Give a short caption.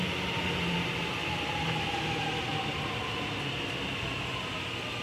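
Alstom X'Trapolis 100 electric suburban train running with a steady low rumble, and a whine that falls slowly in pitch.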